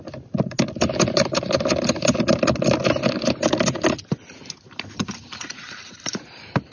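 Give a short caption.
Ratchet wrench clicking as it loosens a T30 Torx sun visor mounting bolt.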